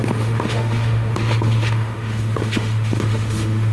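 Tennis balls being struck by rackets and bouncing on a clay court, heard as irregular sharp knocks, with shoes scuffing on the clay. A steady low hum runs underneath.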